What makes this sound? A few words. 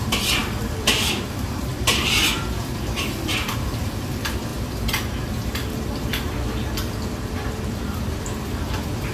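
kitchen utensils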